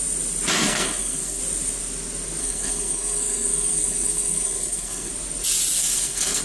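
Jurmet core cutter running with a steady machine hum. A loud clunk comes about half a second in, and a short high hiss comes around five and a half seconds in, followed by a fainter one.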